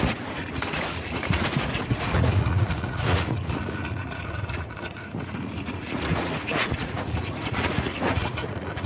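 Muffled rubbing, scraping and knocking of cloth against a phone's microphone carried in a pocket, with a low rumble coming and going underneath.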